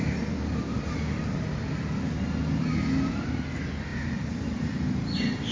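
Steady low background rumble with faint bird calls. Near the end a bird gives a quick falling note, then a rapid series of high chirps.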